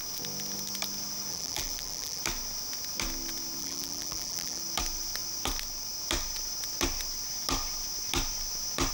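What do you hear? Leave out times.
Wood being chopped: a few scattered blows.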